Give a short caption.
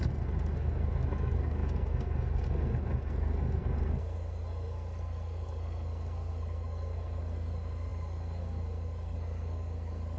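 Single-engine light aircraft's piston engine and propeller running, heard from inside the cabin.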